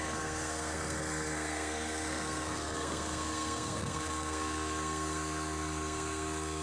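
Outboard motor of a small open fishing boat running steadily at speed, with water rushing and splashing along the hull. The rushing noise is strongest in the first few seconds.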